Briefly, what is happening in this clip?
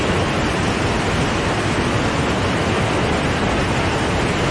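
Steady, loud rush of airflow over a camera mounted outside a C42 ultralight in flight: an even hiss with no engine tone standing out.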